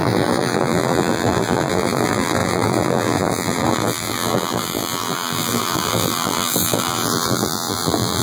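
High-pressure washer wand spraying a jet of water onto a wind turbine's nacelle: a loud, steady rushing hiss with a crackly, spattering texture.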